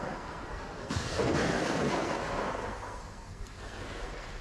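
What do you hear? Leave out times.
Small waves breaking and washing up a sandy beach.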